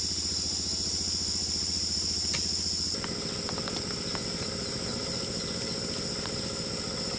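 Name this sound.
insects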